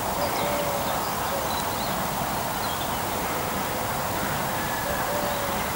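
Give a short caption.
FS Gr 740 steam locomotive chuffing faintly in the distance as it works its train away from a station stop, with a few birds chirping.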